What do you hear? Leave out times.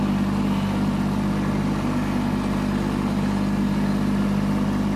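Compact tractor engine running steadily while the tractor is driven, heard close from the operator's seat.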